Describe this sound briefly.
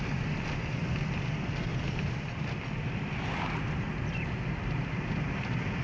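Steady engine and road rumble with wind noise, heard from inside the cabin of a moving car.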